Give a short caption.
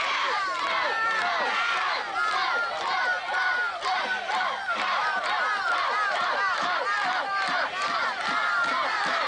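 Football crowd yelling and cheering, many voices overlapping in a steady, unbroken din.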